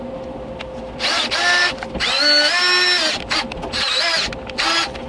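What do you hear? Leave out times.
Power drill spinning a long carbide burr to cut out the remains of a rusted-in broken stud in a steel shock mount. It runs in repeated irregular bursts, the motor's whine rising and falling as the trigger is eased on and off.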